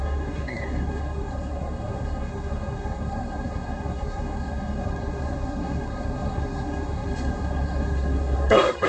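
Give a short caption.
Small diesel shunting locomotive's engine running.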